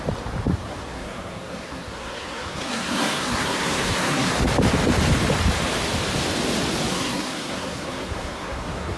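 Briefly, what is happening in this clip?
Sea surf breaking on rocks and washing onto a cobble beach, swelling and easing with each wave. Gusts of wind buffet the microphone several times.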